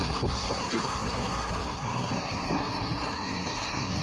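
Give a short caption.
A John Deere 5410 tractor's diesel engine and the stuck combine harvester's engine running hard under load as the tractor pulls the combine out on a chain. A couple of short sharp clicks or knocks come through.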